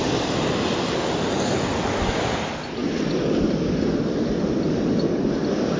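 Ocean surf washing on a beach, with wind buffeting the microphone. The rush dips briefly about three seconds in and then carries on duller.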